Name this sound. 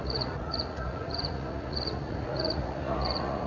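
cricket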